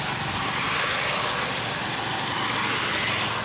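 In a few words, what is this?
motorcycle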